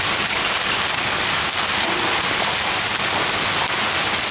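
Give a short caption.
Soft steady rain from an ambient rain recording.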